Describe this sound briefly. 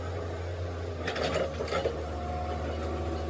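A machine or engine running with a steady low hum, punctuated by sharp metallic clinks.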